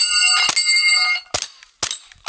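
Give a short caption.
Suppressed Kriss Vector in .45 ACP (Rugged Obsidian 45 suppressor) fired semi-automatically.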